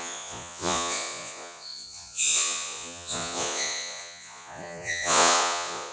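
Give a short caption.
Doubles badminton rally in a large hall.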